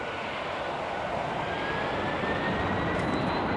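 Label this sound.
jet engine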